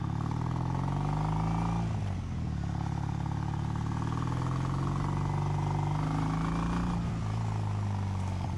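Kawasaki W800's air-cooled parallel-twin engine running through stainless headers and reverse-cone megaphone slip-on mufflers, ridden at low speed. The revs climb, dip about one and a half seconds in, climb again and ease off near the end, with wind noise on the microphone.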